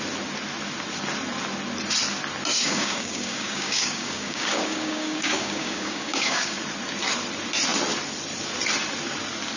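Spatula stirring and tossing fried noodles in a wok, over a steady sizzle, with irregular scrapes and knocks of the spatula against the pan.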